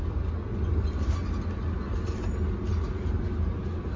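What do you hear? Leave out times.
Interior sound of a Scania K280UB city bus under way: its diesel engine running with a steady low rumble and whir, with road and body noise from inside the cabin.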